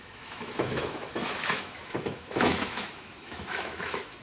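Rustling and handling of fabric and a shopping bag as a garment is pulled out and unfolded, in a string of irregular soft rustles and light knocks.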